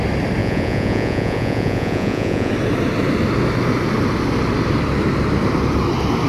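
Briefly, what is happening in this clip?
Flooded creek water rushing across a concrete road and churning over its edge: a steady, unbroken rush of water.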